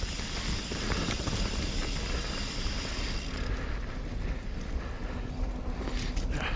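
Commencal Meta HT hardtail mountain bike running fast down a dirt trail: wind buffets the helmet camera's microphone, while tyres and frame rattle over rough ground. A high freehub buzz from coasting stops a little past halfway.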